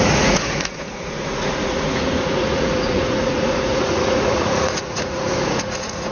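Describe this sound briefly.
Stick (shielded metal arc) welding on steel: the electrode's arc crackling and sizzling steadily as it lays a bead, with a few sharp pops and a steady faint hum underneath.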